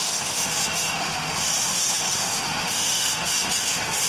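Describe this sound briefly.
Wood lathe running with a turning chisel cutting a spinning wooden leg: a steady motor hum under a hissing scrape that comes and goes as the tool meets the wood.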